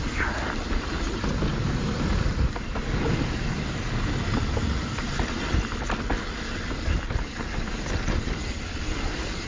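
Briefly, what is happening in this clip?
YT Decoy electric mountain bike ridden down a dirt trail: a steady rush of riding noise with frequent knocks and rattles as the bike runs over bumps.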